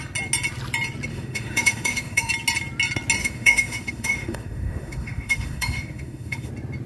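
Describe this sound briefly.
Outdoor sound around water buffaloes wallowing in muddy water: constant light clicking and clinking with a thin steady high tone.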